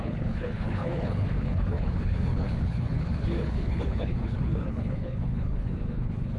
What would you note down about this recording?
Coffee shop on the roadside, Traffic Sound, Tourist, Sony PCM D50+ Soundman OKM II